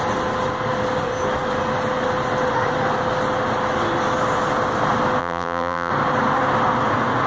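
Steady street traffic noise, mostly from buses standing at the stop, with a steady hum running through it.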